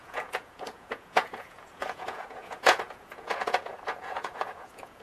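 Cured resin rune stones clicking and clattering against one another as they are handled and set down: a run of irregular light clicks, the sharpest about halfway through.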